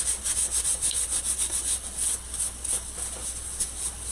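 Gloved hands being rubbed clean with a damp baby wipe: soft, irregular rubbing and swishing strokes.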